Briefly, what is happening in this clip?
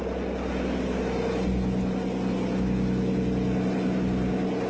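Ferry boat's engine running steadily under way, a loud droning hum with a low rumble and a pitch that drifts slightly.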